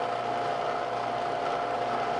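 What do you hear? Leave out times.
Bridgeport milling machine spindle running a 1-inch cutter down through a welded steel sleeve, a steady whine with cutting noise underneath, as the cutter cleans out the bore that welding distorted.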